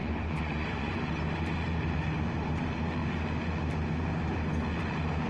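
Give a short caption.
LCAC (landing craft air cushion) hovercraft running over the water, its gas-turbine engines, lift fans and ducted propellers making a loud, steady drone: a low hum with a high whine held over it.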